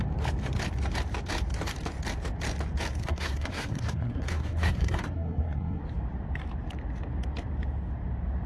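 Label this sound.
handling noise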